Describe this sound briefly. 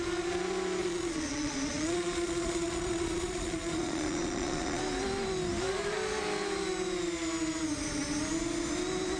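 FPV quadcopter's electric motors and propellers whining as heard from the onboard camera, the pitch rising and falling with the throttle.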